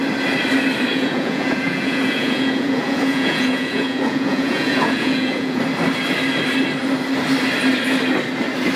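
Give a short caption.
Empty CSX coal hopper cars rolling past close by: a steady, loud rumble and rattle of steel wheels on the rails, with a regular, repeating clatter as the wheel sets pass.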